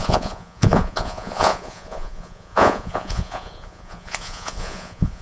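Hands handling a cardboard trading-card box and its foam insert: several short knocks and rustles, the sharpest about half a second in.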